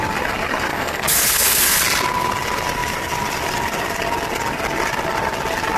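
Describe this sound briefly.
CC204 diesel-electric locomotive engine idling steadily, with a constant high whine over the engine noise.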